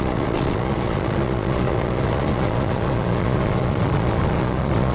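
Diesel freight locomotive running under way: a steady low engine drone mixed with wheel and rail noise and wind, with a brief hiss in the first second.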